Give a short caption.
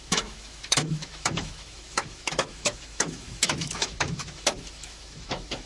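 Hailstones pelting a car's roof and windscreen from inside the car: a dense, irregular clatter of sharp clicks and heavier knocks over a steady low rumble.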